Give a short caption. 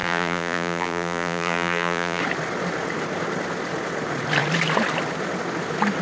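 Water splashing and sloshing as a shallow tray of sliced wild yam is dipped, shaken and rinsed in a stream, over a steady rush of flowing water.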